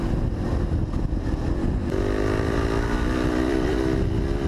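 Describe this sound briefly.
1975 Yamaha DT400B's single-cylinder two-stroke engine running under way on a dirt track, its pitch rising and falling with the throttle, over a heavy low rumble.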